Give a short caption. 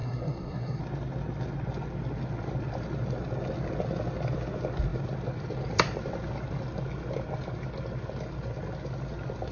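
Glass electric kettle heating water to the boil: a steady rushing, bubbling noise.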